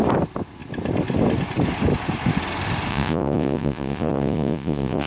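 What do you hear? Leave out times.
MTZ Belarus tractor's diesel engine running while it works a front loader through heaps of earth.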